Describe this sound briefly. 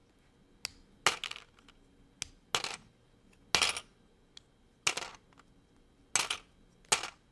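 LEGO plastic bricks being taken apart by hand: sharp clicks and snaps at irregular intervals, some in quick pairs.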